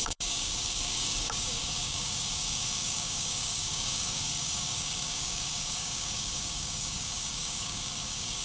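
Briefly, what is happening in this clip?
Steady outdoor beach ambience: surf washing on the shore.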